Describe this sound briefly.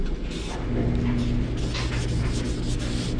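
A cloth rag rubbing over an oiled cherry-wood spoon, wiping off the excess mineral oil: a soft, scratchy rubbing with light strokes.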